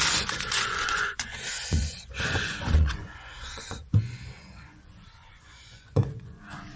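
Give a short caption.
Sheets of printed paper torn apart and crumpled by hand, in bursts of tearing and rustling with a few light knocks on the table. Later, a paper packet rustles as it is handled.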